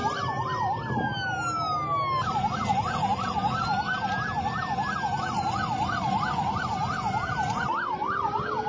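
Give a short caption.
Several police sirens sounding together as patrol vehicles pass on the highway, slow rising-and-falling wails overlapping fast yelps, over a steady rumble of traffic.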